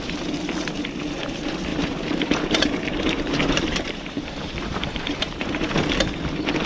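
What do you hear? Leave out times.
A B'Twin 520 mountain bike on 27.5-inch wheels rolling over a wet grassy trail: steady tyre and drivetrain noise, with short rattles over bumps.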